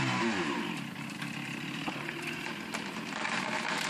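Chainsaw throttled back from high revs to a steady idle about half a second in. From about three seconds in, sharp cracks come faster and faster as the hinge wood of a fir splits and the tree starts to fall.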